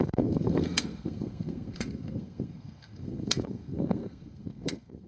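Wind buffeting the microphone, with four sharp clicks a second or so apart as an M4 carbine's collapsible stock is slid through its detent positions toward A1 length.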